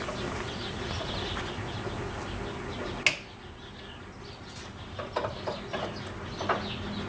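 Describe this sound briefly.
Birds chirping in the background, with scattered sharp clicks and taps from hands working on wiring under a truck's hood.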